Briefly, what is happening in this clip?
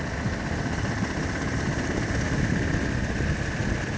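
Motorcycle riding at road speed.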